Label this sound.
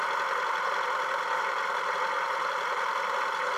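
engine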